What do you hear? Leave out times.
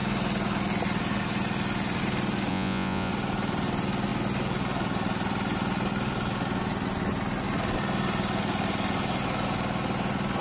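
Small petrol engine driving a hookah diving air compressor, running steadily at a constant speed.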